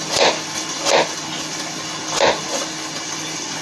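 Kitchen knife cutting raw potato into small cubes on a plate, the blade knocking sharply against the plate three times.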